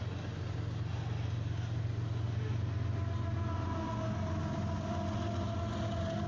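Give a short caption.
A freight train's coal hoppers roll past close by, their wheels rumbling and clattering on the rails.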